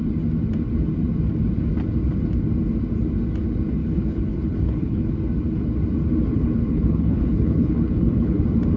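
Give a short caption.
Steady low rumble and hum inside the cabin of a Boeing 737-800 taxiing, from its CFM56-7B engines at taxi idle and its wheels on the taxiway.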